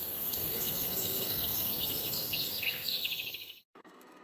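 Birds chirping and trilling over a steady outdoor ambience with a constant high hiss. It fades in and cuts off abruptly a little over three and a half seconds in.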